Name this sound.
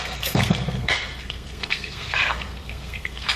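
fork and bowl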